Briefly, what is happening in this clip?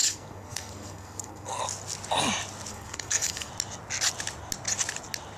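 Knife blade scraping shavings off a magnesium fire-starter block: runs of quick, short scraping strokes, broken by a few brief pauses.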